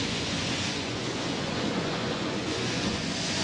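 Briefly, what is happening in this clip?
High-pressure water jets of an automated truck wash spraying against a semi truck's cab, heard from inside. It is a steady heavy rush of water that swells and eases several times as the jets pass over.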